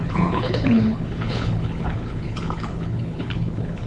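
Scattered soft clicks and crunches of people eating loaded tortilla-chip nachos, with some wet, squishy handling of the toppings, over a low steady hum.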